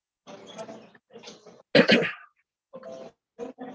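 A pet animal making short, breathy vocal sounds right at the microphone, a string of brief bursts with one much louder one about two seconds in.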